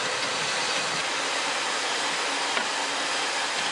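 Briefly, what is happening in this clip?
Bandsaw running and cutting through a metal rod: a steady, even hiss-like noise that starts abruptly and holds at one level throughout.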